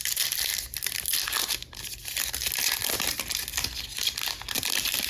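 Foil trading-card pack wrapper crinkling as it is handled and torn open, in a run of small crackles, quieter for a moment around the middle.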